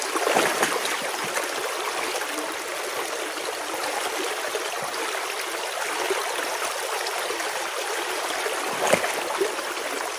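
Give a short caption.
Water rushing and gurgling through a breached beaver dam in a shallow reed-lined channel, a steady stream noise.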